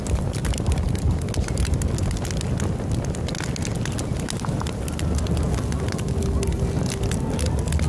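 Wood campfire of split hardwood logs crackling, with scattered sharp pops; two pops, about one and a half seconds in and halfway through, are the loudest. A low steady rumble runs underneath.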